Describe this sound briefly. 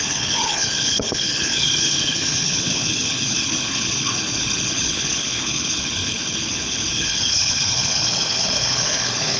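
Refrigerant gas hissing steadily out of a car AC system through the manifold gauge hoses as the system is discharged, with thin high tones over the hiss.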